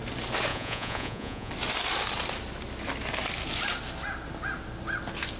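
Footsteps crunching irregularly over dry leaves and debris, loudest about one and a half seconds in. From about two and a half seconds in, a bird calls in a quick series of short, harsh notes, about three a second.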